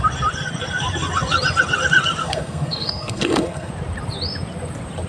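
Birds singing by a reedy lake: a short rising whistle repeated every second or two over runs of quick chirps. About three and a half seconds in there is a single sharp click, under a low rumble of wind or handling on the microphone.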